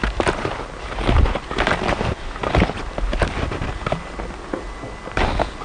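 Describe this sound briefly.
Ski-touring steps uphill on snow: skis sliding and crunching through snow at an uneven walking pace, with irregular sharp clicks from the gear and pole plants.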